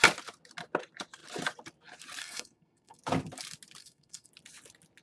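Rustling and crinkling handling noise with scattered sharp clicks, in several short bursts.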